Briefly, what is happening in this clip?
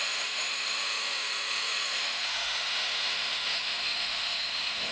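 Electric angle grinder pressed against the front axle bolt, running with a steady high whine as it spins the motorcycle's spoked wheel so that the heavy spot settles at the bottom for balancing.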